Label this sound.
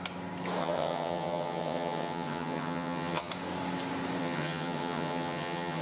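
machine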